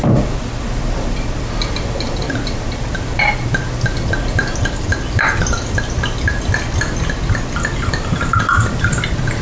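Water trickling faintly from a tipped glass bottle into a small hanging glass jar, heard as a quick run of drips, with a few light clicks.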